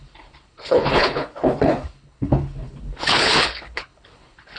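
Crumpled newspaper packing paper rustling and crackling in several bursts as it is gathered up and cleared away, with a sharp knock about two seconds in and a click near the end.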